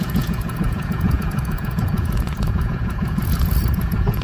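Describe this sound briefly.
Boat's outboard motor idling steadily with a low, even rumble.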